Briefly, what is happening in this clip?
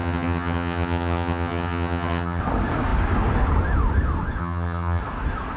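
Unmarked police car sirens.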